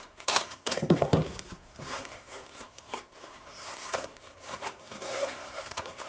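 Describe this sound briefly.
Black fabric sun hood of a Parrot Skycontroller rustling and crinkling as it is handled, with its foam insert being worked into it, giving irregular soft knocks and scrapes.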